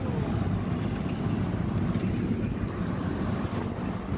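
Steady road traffic noise: motor vehicles running on a busy city road, with a dense low rumble throughout.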